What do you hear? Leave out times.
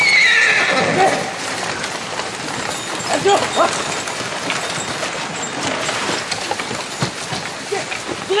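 Horses neighing several times, with hooves clopping and men's voices mixed in.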